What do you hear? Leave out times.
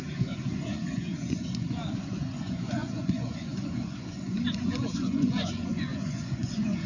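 Indistinct voices of players talking across an outdoor pitch over a steady low rumble, with a few brief sharp knocks.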